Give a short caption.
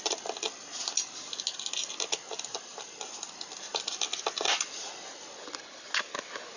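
Hand screwdriver turning metal connector screws into particleboard drawer panels: irregular runs of small metallic clicks and scrapes, with light knocks as the panels and screws are handled.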